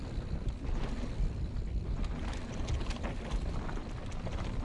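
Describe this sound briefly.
Steady wind noise on an action camera's microphone over a mountain bike riding fast down a loose, rocky trail, with the tyres crunching over stones and many small rattles and knocks from the bike throughout.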